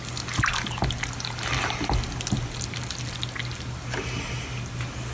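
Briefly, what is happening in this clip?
Wooden spoon stirring a thick mix of browned ground beef, sausage and melted cheese in an enamel-lined cast iron pot: soft wet squishing, with a few sharp clicks where the spoon knocks the pot.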